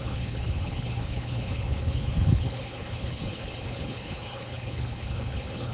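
Steady low mechanical hum of workshop background noise, with a single low thump about two seconds in.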